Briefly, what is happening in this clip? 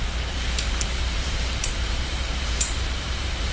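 Computer mouse clicking.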